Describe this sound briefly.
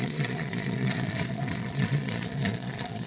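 Small die-cast toy car rolled by hand across a plastic tabletop.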